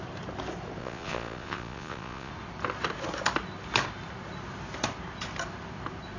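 Light clicks and knocks of hard plastic cordless-drill bodies and parts being handled and set down, scattered, with a quick cluster in the middle and the sharpest knock about three and a half seconds in.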